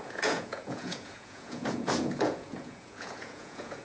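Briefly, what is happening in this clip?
Scattered sharp clicks and taps with soft rustling as rubber-gloved hands push a DDR3 RAM stick into its motherboard slot and brush against the cables inside a desktop PC case.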